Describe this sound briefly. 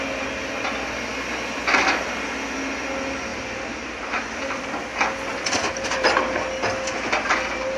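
Sumitomo hydraulic excavator running steadily under working load, with repeated bursts of knocking and clatter as its bucket digs and drops soil and rocks into the steel bed of a dump truck.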